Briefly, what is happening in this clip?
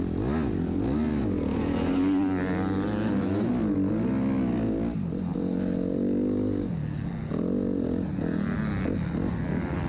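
Motocross dirt bike engine heard close up from a camera on the bike, revving hard and repeatedly climbing and falling in pitch as the rider accelerates, shifts and backs off round the track.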